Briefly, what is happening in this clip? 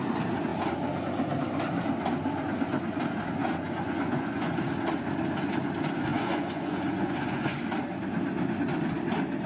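New Holland T7070 tractor's six-cylinder diesel running under load through an open, unsilenced exhaust pipe, towing a Case IH LB433 large square baler that is pressing straw.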